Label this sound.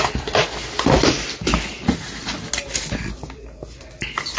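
card pack wrapper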